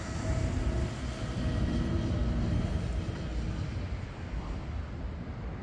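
Twin Turnigy XK3674 2200 kV brushless motors of an RC mono speed boat whining at speed. The pitch rises slightly, then the whine fades as the boat runs away into the distance. A low rumble of wind on the microphone lies underneath.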